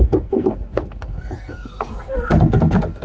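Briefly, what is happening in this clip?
A door being opened and handled aboard a boat: several sharp knocks and a short scraping slide, over the steady low hum of the running generator.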